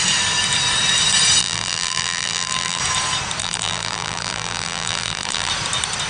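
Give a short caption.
Loaded coal hopper cars rolling slowly past: a steady low rumble of steel wheels on the rails.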